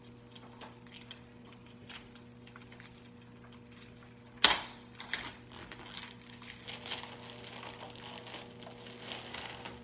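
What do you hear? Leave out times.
Protective plastic film being worked off the lid of a Cricut Maker cutting machine.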